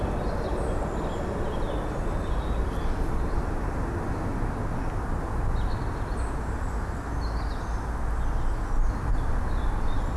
Plymouth, UK - Where the stream goes into a pipe, Kinterbury Creek
7 December 2013, 09:00